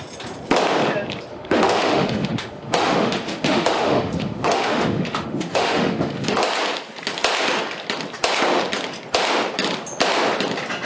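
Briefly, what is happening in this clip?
Gunshots going off in quick, irregular succession along a shooting range's firing line, more than a dozen sharp reports, each with a short echoing tail.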